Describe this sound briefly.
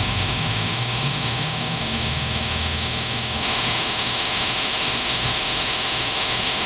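Raw beef burger patties sizzling on a hot Blackstone propane griddle's flat steel top.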